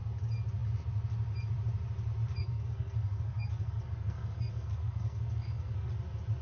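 Steady low hum of a running refrigeration unit, its compressor and fans running, with a faint short high beep repeating about once a second.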